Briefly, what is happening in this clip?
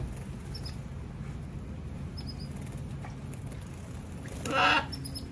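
Canaries giving a few faint, short high chirps at a stone birdbath, over a steady low background rumble.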